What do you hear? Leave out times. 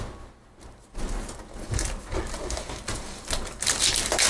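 Trading cards slid and flicked against one another by hand: a run of short, papery swishes and rustles.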